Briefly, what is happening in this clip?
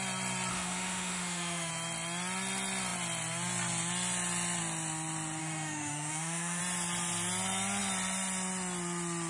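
Two-stroke chainsaw running loud at full throttle, cutting into a resin-rich fatwood stump.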